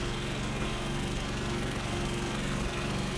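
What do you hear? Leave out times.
Small engine-driven water pump running steadily at a constant speed, pumping floodwater out through a hose.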